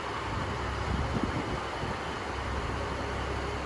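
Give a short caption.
Diesel semi truck idling steadily, with a few short knocks.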